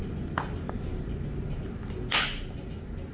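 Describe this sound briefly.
Plastic e-liquid bottle and vape tank being handled while the tank is top-filled.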